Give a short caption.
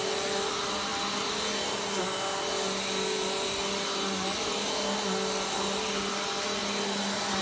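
Upright vacuum cleaner running steadily as it is pushed over carpet, its motor hum wavering slightly in pitch as the head moves. One short click late on.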